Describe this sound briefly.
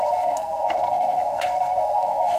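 HF transceiver receiving Morse (CW) through a narrow filter: a continuous band of static and hiss in the receiver's audio.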